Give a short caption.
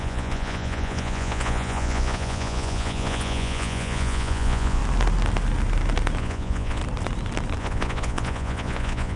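Rain pattering steadily on an umbrella overhead, heard close up as a dense hiss of tiny drop ticks.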